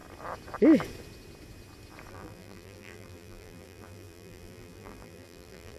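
A single short animal call about half a second in, rising and falling in pitch once, over faint outdoor background with a few small ticks.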